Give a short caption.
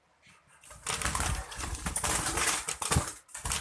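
Yellow-vented bulbul fluttering its wings in a cage, in several bursts of flapping and rustling.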